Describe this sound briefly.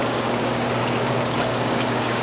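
Potter's wheel running with a steady low hum while wet hands shape the rim of a large spinning clay pot, making a continuous watery swishing.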